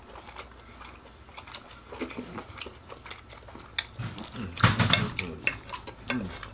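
Eating at a table: chewing and scattered small clicks of a knife and fork against a plate as steak is cut. A short murmured voice sound comes about halfway through.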